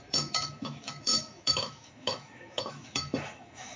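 Steel spoon stirring salt and pepper into a glass of sweet lime juice, knocking against the glass about ten times in quick, uneven succession, with a short ring after each clink. The clinking stops about three and a half seconds in.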